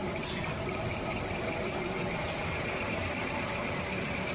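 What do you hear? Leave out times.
Maxi-roll tissue converting machinery running steadily.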